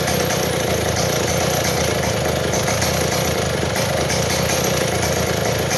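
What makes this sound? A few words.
chainsaw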